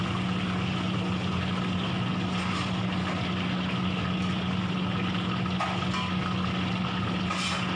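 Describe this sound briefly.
Bay leaves and whole spices sizzling in hot oil in a large kadhai, over a steady low hum.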